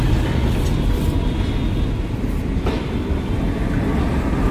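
A steady low rumble with a few faint ticks as the Bajaj Chetak scooter's front wheel is turned by hand to check the newly greased speedometer drive gear.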